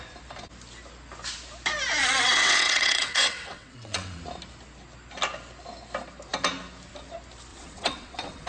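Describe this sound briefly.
A wrench being worked back and forth on the exhaust bolts of a catalytic converter, giving many short, irregular metallic clicks and ticks.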